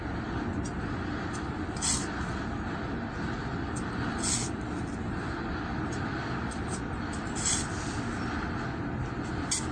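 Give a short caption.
Shovel blade scraping and chopping into soil again and again, in short irregular strokes, over steady background road traffic.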